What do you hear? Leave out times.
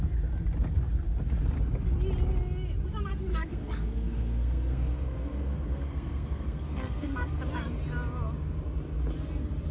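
Steady low rumble of a car heard from inside the cabin while it is under way, with people's voices talking over it at times.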